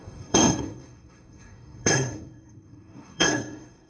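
Three sharp hammer blows about a second and a half apart, each with a brief metallic ring, typical of steel striking steel or a block during block-wall work.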